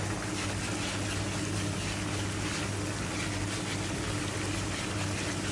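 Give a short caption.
Pan of pork and intestine simmering with a steady bubbling hiss and crackle while pig's blood trickles in through a strainer, over a steady low hum.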